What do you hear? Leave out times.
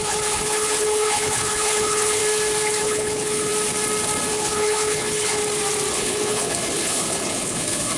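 Alarm siren holding a steady tone over heavy rain.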